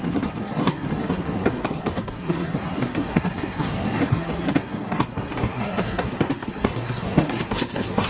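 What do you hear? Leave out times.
Steel passenger cars of a train rolling past close by: wheels clicking over the rail joints with many irregular clacks over a steady rumble and rattle.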